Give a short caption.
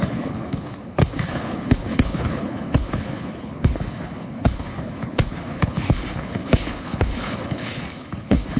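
Aerial fireworks launching and bursting in rapid succession.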